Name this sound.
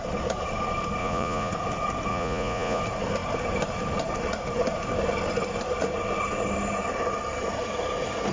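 coffee grinder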